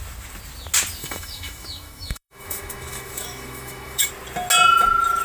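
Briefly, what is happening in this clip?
Birds chirping over quiet outdoor ambience.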